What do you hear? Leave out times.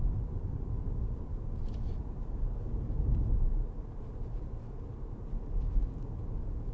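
Cabin noise of a BMW 520d saloon on the move: a steady low rumble of tyres on the road and the diesel engine.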